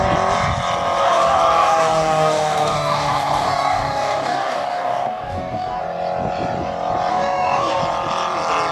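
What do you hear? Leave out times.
Radio-controlled model airplane in flight, its motor and propeller making a steady high-pitched drone whose pitch slowly falls as it flies across and climbs away.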